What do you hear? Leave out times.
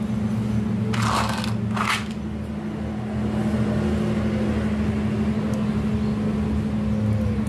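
A steady low hum.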